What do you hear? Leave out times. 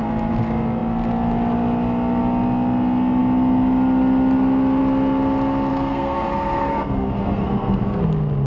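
Honda Civic Type R EP3's K20A four-cylinder engine heard from inside the cabin at speed.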